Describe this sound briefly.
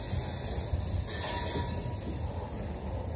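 Loaded coal cars rolling past, their steel wheels squealing from friction against the rail: a thin, steady high squeal that comes and goes over the continuous rush and hiss of the wheels.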